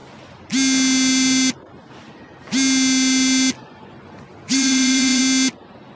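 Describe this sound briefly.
Phone ringing with an incoming call.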